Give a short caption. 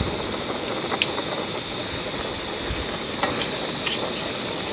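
Sausages frying in hot oil in a frying pan: a steady faint sizzle with a few sharp pops and crackles of spitting oil.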